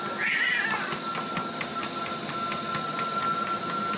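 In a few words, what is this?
cat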